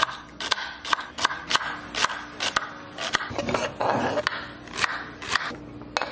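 A kitchen knife chops celery on a wooden cutting board in quick, even strokes, about three a second. Around three and a half seconds in it gives way to the knife scraping the diced celery off the board into a bowl, with a few light taps.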